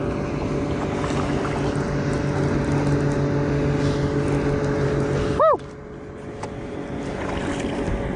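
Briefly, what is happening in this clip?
Steady mechanical hum while a baitcasting reel is cranked to bring in a fish.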